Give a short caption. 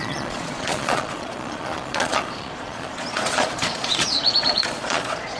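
Irregular small metallic clicks and rustles of hexagonal wire mesh being worked with side-cutting pliers, with birds chirping now and then in the background.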